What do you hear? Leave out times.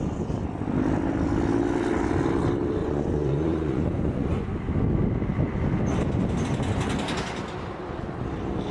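Volvo FH 500 truck's straight-six diesel on an open, free-flowing MARRO exhaust, pulling away and accelerating through the gears: the deep engine note climbs in pitch and drops back at each gear change, several times over.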